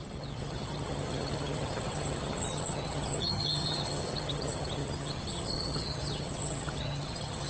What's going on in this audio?
Windy UK Woodland in late Winter with European Robin singing
Unprocessed wildtrack audio recorded with a Tascam DR-22WL with a Rycote softie on the ground in a woodland in North Somerset (Weston-super-Mare) in late winter. There was a strong wind in the canopy above, which was ebbing and flowing throughout the recording. Buds were just starting to burst on smaller tress and this was recorded at 11AM in the morning, during a lull while no visitors were walking through the area. The surrounding vegetation was mostly large beech trees, with undergrowth of ash and a very big holly bush, from which a European Robin (Erithacus rubecula) was singing. A pretty clean recording, if you're looking for something wind the sound of wind in it, but otherwise the wind is quite loud and might be distracting. A second version was recorded just before this, and is included in this same collection.